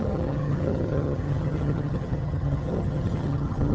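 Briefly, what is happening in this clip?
Bajaj Pulsar NS200's single-cylinder engine accelerating through the gears: its exhaust note climbs in pitch, drops at each upshift, and climbs again.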